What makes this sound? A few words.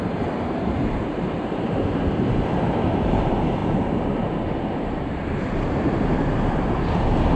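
ocean waves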